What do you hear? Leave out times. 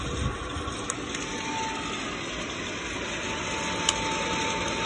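ROEST sample coffee roaster running steadily, its fan and rotating chamber making an even whir. A few sharp isolated pops come from the beans in first crack.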